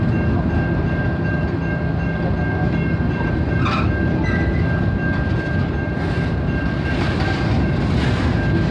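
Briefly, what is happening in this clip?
Freight train's hopper wagons rolling past close by: a steady rumble of wheels on rail, with clicks over the rail joints and a steady high-pitched tone running through it.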